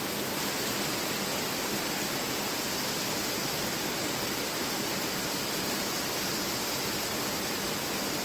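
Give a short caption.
Heavy rain falling steadily, an even hiss of rain on wet pavement and parked cars.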